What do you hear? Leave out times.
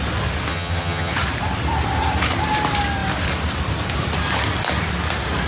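Footsteps on a dry, leaf-strewn dirt path through a cornfield.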